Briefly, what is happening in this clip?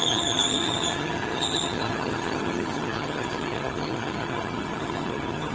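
Passenger train running along the track with a steady rumble.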